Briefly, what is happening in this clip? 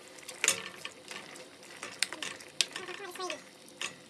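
A slotted spoon stirring a thick beef-and-bean stew in a stainless steel pot, giving irregular light knocks and scrapes against the pot and wet slopping of the stew.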